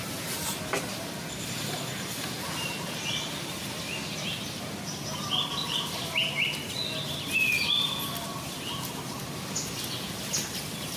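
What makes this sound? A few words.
birds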